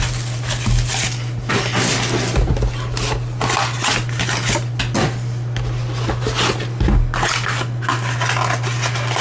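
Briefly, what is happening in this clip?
Plastic wrap on trading card packs crinkling and tearing as it is pulled off by hand, with frequent sharp clicks and clatter of hard plastic card cases being handled. A steady low hum runs underneath.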